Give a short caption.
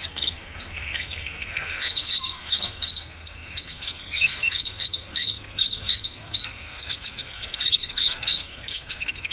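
Small birds chirping with short whistled notes over a steady high-pitched insect drone.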